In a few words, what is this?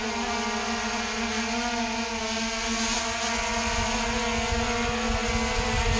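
drone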